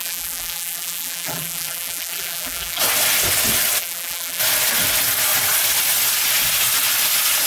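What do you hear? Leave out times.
Diced chicken breast and mutton tail fat sizzling steadily in a frying pan, with a few scattered soft knocks.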